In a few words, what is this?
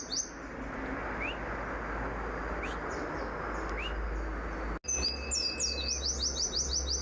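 white-eye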